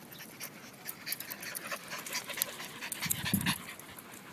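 Dog panting close by, with a quick run of short clicks and scuffs.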